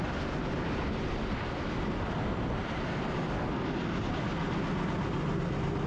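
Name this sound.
farm machinery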